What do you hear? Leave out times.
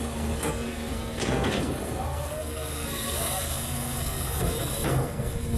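Caterpillar 336 Next Gen hydraulic excavator working: its diesel engine runs steadily under a hydraulic whine that rises and falls as the boom and bucket move.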